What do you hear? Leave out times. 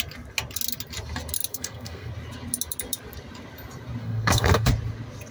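Socket ratchet and metal tools clicking and tapping while a spark plug is loosened.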